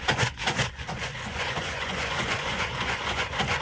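Floating carp pellets rattling inside a lidded plastic bucket as it is lifted and shaken: irregular rattles at first, settling into a steady rushing rattle after about a second. The shaking tumbles two pellet sizes together and coats them in fish oil.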